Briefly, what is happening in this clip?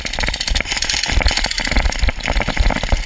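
A person running through tall grass and over dirt.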